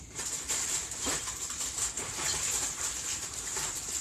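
Dry, continuous rustling and rattling from food and kitchen items being handled on a counter, starting a moment in and carrying on with irregular louder strokes.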